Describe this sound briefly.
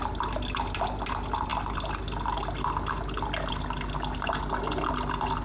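Cuisinart single-serve coffee brewer dispensing a thin stream of hot coffee into a ceramic mug, with continual dripping and splashing over a steady low hum.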